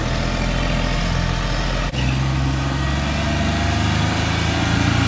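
Mahindra Bolero's engine running steadily as the SUV is worked out of soft field ground where its wheels were slipping, with a brief break about one and a half seconds in.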